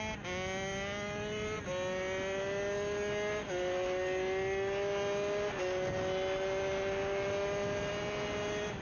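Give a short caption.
Motorcycle engine at racing speed, heard from on board with wind rushing past.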